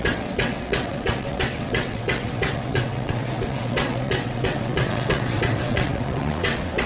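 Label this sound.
machine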